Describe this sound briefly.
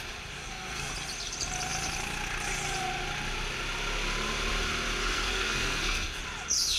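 Go-kart engine heard from on board, running continuously and rising and falling in pitch again and again as the kart speeds up and slows.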